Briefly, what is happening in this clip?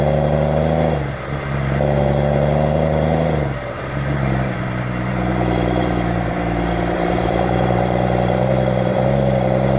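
The Cummins diesel engine of a JCB Fastrac 3230 tractor runs steadily under load while towing a grain trailer.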